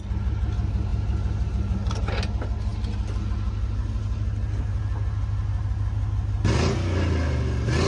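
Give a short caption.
Car engine idling steadily.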